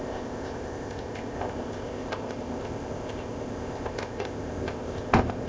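Small plastic clicks and ticks as a ThinkPad T430's palm rest is pried up off its snap clips, with one louder snap about five seconds in, over a steady low hum.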